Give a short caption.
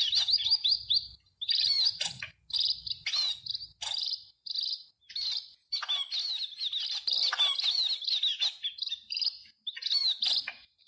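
Sparrows chirping in a busy chatter.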